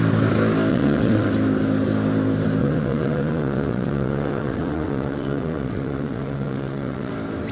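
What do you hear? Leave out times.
A motor engine running steadily nearby.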